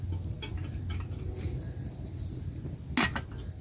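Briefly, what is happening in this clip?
Small metal clinks from handling a coffee percolator pot and its lid.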